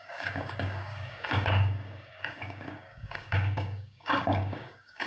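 Hands kneading a stiff wheat-flour and jaggery dough in a stainless steel bowl: irregular soft knocks and squishes as the dough is pressed and pushed against the bowl.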